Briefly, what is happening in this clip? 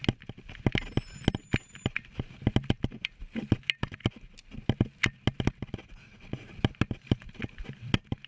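Mountain bike rattling over a rough dirt trail at speed: a dense, irregular run of knocks and clatter from the frame and chain jolting over bumps, over tyre and wind noise.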